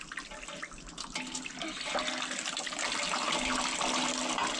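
Water running and splashing, with small clicks throughout and two sharp knocks about four and a half seconds in.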